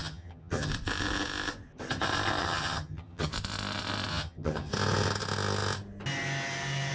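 Power tools working a sheet-steel panel: six short bursts of about a second each, then a longer steady run with a hum near the end.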